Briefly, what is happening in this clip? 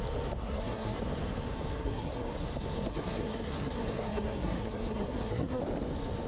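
Electric skateboard ride: steady wind rushing over the microphone mixed with low rolling road noise, with a thin steady whine through most of it.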